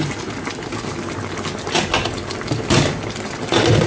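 Vinegar-and-water paksiw sauce simmering in an uncovered wok, a steady low bubbling. It is broken by a few sharp knocks of kitchenware against the wok: a strong one about three seconds in and a quick cluster just before the end.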